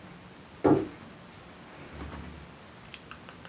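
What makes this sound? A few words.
knock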